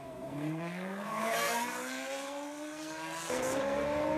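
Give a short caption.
Honda CB650R's inline-four engine through an aftermarket stainless full exhaust system, its note rising and falling several times with the throttle, with sudden jumps in pitch.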